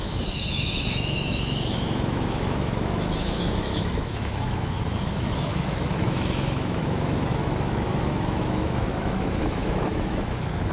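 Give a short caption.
Onboard sound of a racing go-kart at full pace: its engine running hard, rising and falling in pitch as the kart accelerates and slows for corners, with wind on the microphone. Several short bursts of high tyre squeal come through the corners.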